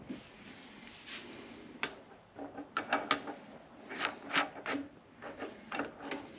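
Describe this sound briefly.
Metal clinks and knocks as the chamfer mill on its arbor is handled and fitted into the benchtop milling machine's Jacobs drill chuck.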